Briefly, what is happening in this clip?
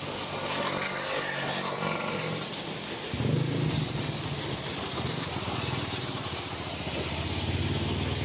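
High-pressure water jet from a coin-operated pressure washer hissing steadily as it sprays a motor scooter, the spray spattering on the bodywork and concrete.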